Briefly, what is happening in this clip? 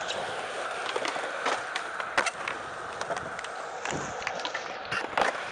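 Skateboard wheels rolling on rough concrete in a steady rumble, broken by many sharp, irregular clacks and smacks of the board popping, hitting ledges and landing.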